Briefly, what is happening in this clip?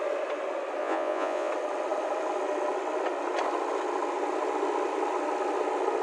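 JCB 3DX backhoe loader's diesel engine running steadily under load as its front loader bucket pushes soil.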